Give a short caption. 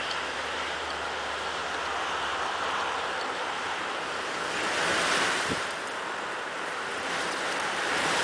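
Steady rushing of stormy wind outdoors, swelling and easing.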